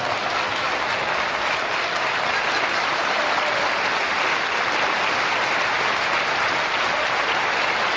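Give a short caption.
Live audience applauding steadily.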